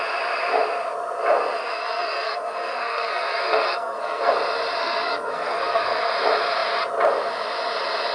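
Sound decoder of an HO-scale Santa Fe 3751 Northern steam locomotive model playing slow steam exhaust chuffs through its small speakers. The hiss comes in a slow, even rhythm, with a beat roughly every second and a half, as the model creeps along.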